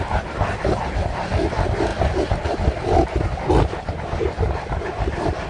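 A large pack of St. Bernard dogs on the move, with short, scattered dog sounds over a steady low rumble.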